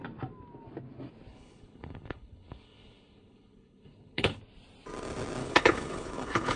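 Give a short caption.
A plastic water bottle being handled and water poured from it, with scattered clicks and knocks of the bottle and its lid against a steady hum.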